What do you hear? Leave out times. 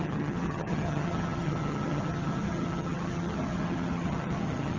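Steady hum and rush of a Kintetsu limited express train standing at a station platform with its onboard equipment running, with a faint high whine over it.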